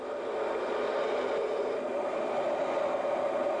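Steady, unbroken jet aircraft engine noise, as of a jet in flight, holding an even level.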